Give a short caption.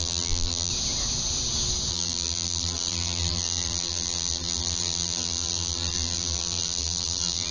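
Chorus of many periodical cicadas in the trees: a loud, steady, unbroken high-pitched drone.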